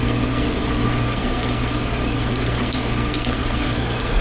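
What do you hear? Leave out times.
Perch roe frying gently in butter in a pan on low heat.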